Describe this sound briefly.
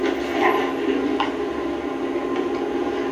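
Steady low background noise from a live news-conference broadcast, heard through a television's speaker.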